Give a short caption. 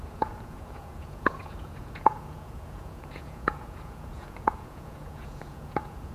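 Pickleball rally.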